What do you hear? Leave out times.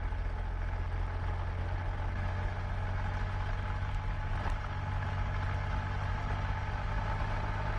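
Racing kart engine running hard at speed, heard from the kart itself, with a steady engine note and road and wind noise.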